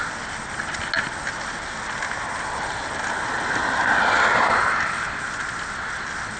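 A van passing on the adjacent road in the opposite direction: its engine and tyre noise swells to a peak about four and a half seconds in and fades away, over the steady hiss of wind and the bicycle rolling. A single sharp click about a second in.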